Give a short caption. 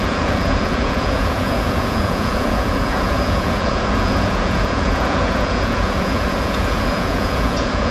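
Steady, unbroken low roar from the dam below which the angler stands, heaviest in the bass, with a faint high steady whine on top.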